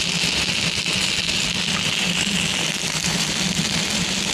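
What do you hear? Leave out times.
Beef burgers and onion rings sizzling steadily on a ridged cast-iron griddle pan over a gas stove, a good sizzle, with a low steady hum beneath.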